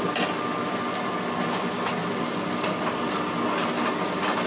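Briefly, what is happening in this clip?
Glazed carrots, onions and peppers simmering steadily in an uncovered skillet, under the even hum of an air fryer oven running.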